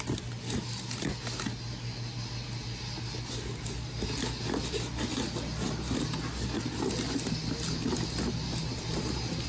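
Hands working a taped cardboard box open, with scissors along the packing tape: scattered light taps, scrapes and crinkles of cardboard and tape. A steady low hum runs underneath.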